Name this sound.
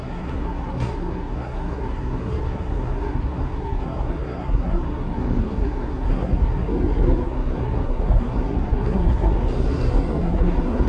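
subway train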